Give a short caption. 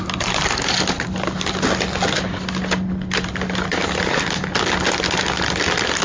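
Plastic MRE packaging crinkling and rustling as the flameless ration heater bag is handled and a pouch is slid inside it, with brief lulls in the handling.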